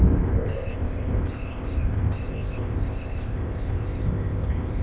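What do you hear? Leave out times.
Steady low hum of city traffic around an inner-city park.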